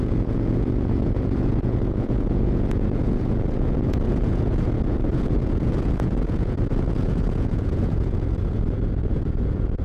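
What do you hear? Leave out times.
2017 Harley-Davidson Road Glide Special's Milwaukee-Eight 107 V-twin running steadily at highway cruising speed, heard from the rider's seat with wind and road noise.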